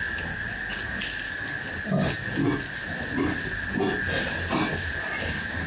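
Domestic pig grunting: five short grunts about two-thirds of a second apart, starting a little over one and a half seconds in, over a steady high-pitched whine.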